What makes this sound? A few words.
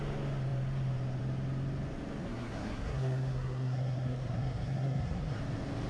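car engine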